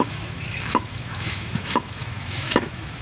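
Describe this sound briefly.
Cleaver slicing ginger root on a wooden chopping board.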